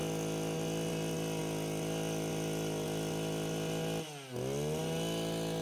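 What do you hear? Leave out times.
Mitsubishi TL23 23cc two-stroke brush cutter engine revved up to high speed and held there.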